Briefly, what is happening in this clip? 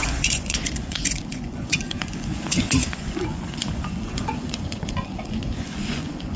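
Wood fire burning in a metal fire pit, crackling with a steady low rush and a few sharp pops.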